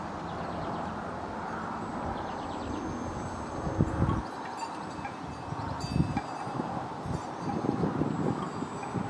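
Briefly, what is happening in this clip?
Wind chimes ringing on and off in a breeze, with gusts of wind buffeting the microphone.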